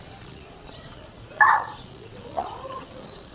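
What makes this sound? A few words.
chicken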